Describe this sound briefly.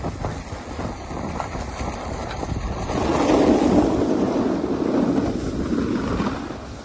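Wind buffeting the camera microphone during a downhill slide on a ski run, mixed with the hiss of sliding over snow.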